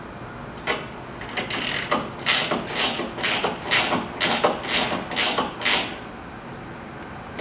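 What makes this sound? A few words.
ratchet wrench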